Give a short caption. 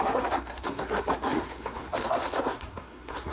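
Hands rubbing a rub-on decor transfer down onto a textured lampshade.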